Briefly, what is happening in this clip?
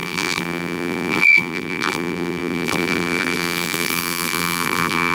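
Rustling and bumping of movement inside a small kei van.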